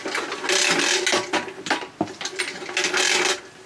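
Bayco 30-foot retractable extension cord reel paying out cord in two pulls of about half a second each, its spring-loaded reel mechanism clicking as it turns.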